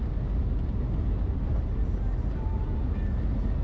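Steady low rumble of road, tyre and engine noise heard inside the cabin of a Mitsubishi Montero Sport cruising on an expressway.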